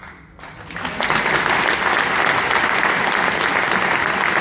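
Applause from a theatre audience, starting about a second in, building quickly and then holding steady as many hands clap.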